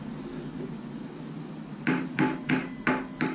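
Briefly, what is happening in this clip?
Small sledgehammer striking the harmonic balancer of a Jeep 4.0 inline-six, driving it onto the crankshaft nose. A few quiet handling sounds and a single knock come first.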